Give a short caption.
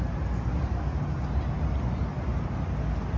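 Steady outdoor rumble of road traffic, an even low hum with no single vehicle standing out.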